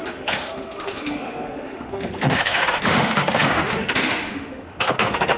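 Coins clicking into the slot of a capsule-toy (gashapon) vending machine. Then its dial is turned with a loud clatter for about two seconds as the capsule is dispensed, and a few clunks follow near the end.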